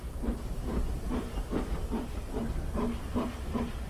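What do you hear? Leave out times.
Steam locomotive's exhaust beats heard from the carriages behind it, coming steadily quicker and a little louder as the engine works the train up to speed, over a steady low rumble of the train running.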